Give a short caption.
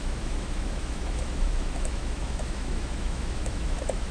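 A few scattered computer mouse clicks over a steady low electrical hum.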